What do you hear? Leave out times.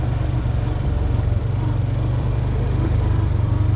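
Quad bike (ATV) engine running steadily while riding, heard from on the machine, its low drone shifting slightly in pitch now and then with the throttle.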